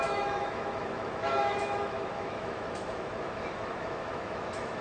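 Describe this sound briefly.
Train horn sounding three chord-like blasts, short, longer, short, over the steady rumble of a train.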